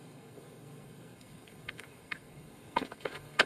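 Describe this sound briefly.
Handling noises at a workbench.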